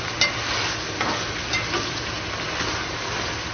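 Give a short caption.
Fish pieces, scallions and ginger sizzling in sauce in a granite-coated wok as they are stir-fried, with scattered clicks and scrapes of the stirring utensil against the pan.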